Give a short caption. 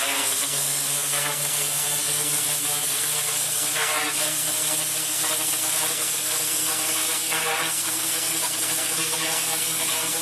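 Pressure washer running steadily: a constant machine hum under the hiss of the high-pressure water jet blasting weeds and dirt off brick pavers.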